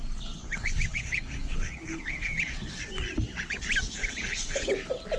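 Month-old domestic goslings peeping as they walk, a steady stream of short high calls, with a single sharp knock about three seconds in.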